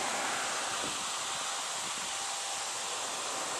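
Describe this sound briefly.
Diesel engines of two Fendt tractors, a 936 Vario and a 714 Vario, working under heavy load as they pull a Panter deep plough through the soil.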